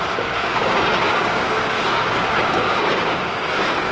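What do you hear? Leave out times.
Hydraulic demolition excavator tearing into a brick building: a continuous din of crunching, scraping masonry and timber over the machine's running engine, with frequent crashes of falling debris.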